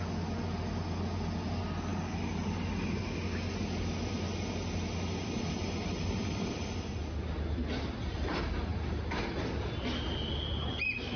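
A passenger train running on the rails with a steady low rumble. From about two-thirds of the way in come a few sharp knocks, then short high-pitched wheel squeals near the end.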